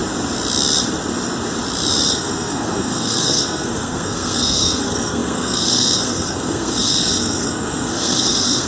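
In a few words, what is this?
insects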